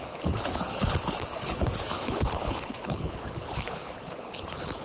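Water swishing and lapping around an inflatable river raft, with a few scattered sharp knocks and thumps, the loudest about two and a half seconds in.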